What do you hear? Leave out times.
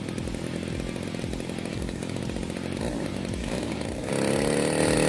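50cc gasoline engine of an RC biplane running on the ground, spinning its propeller with a steady buzzing note.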